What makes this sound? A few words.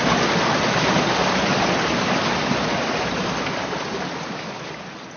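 water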